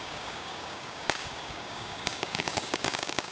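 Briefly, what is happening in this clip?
Two ground fountain fireworks spraying sparks with a steady hiss.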